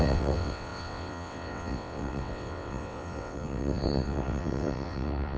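A receding BNSF intermodal freight train. Its rumble drops off about half a second in and fades, with wind gusting on the microphone.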